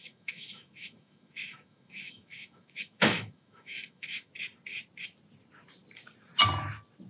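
Paintbrush stroking and dabbing on watercolour paper: a string of soft, short scratchy touches. There is a sharper knock about halfway through and a louder thump near the end.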